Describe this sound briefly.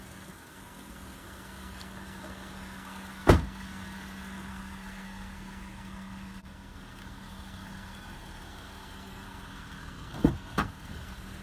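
2015 Honda Pilot's V6 engine idling steadily.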